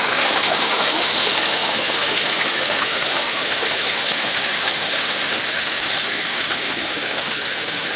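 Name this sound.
stream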